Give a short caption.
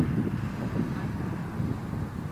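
Wind buffeting the camera microphone.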